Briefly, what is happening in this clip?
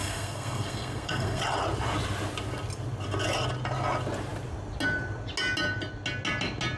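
Quail pieces sizzling in a hot karahi while a metal spoon stirs and scrapes through them.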